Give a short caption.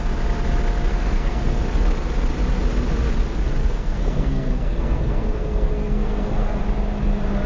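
Honda Civic Si's K20Z3 four-cylinder engine pulling hard at track speed, heard from inside the cabin over heavy low road and wind rumble.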